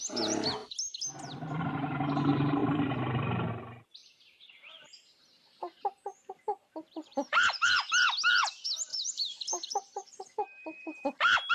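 A run of animal calls: a few high chirps, then a long low call lasting about three seconds, then, after a quieter gap, quick runs of short pips mixed with loud high arching calls, like the clucking and squawking of fowl.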